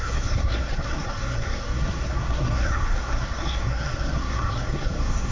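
Steady low rumble of outdoor background noise, with only faint scattered sounds above it.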